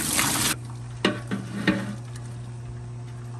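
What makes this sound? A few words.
water spray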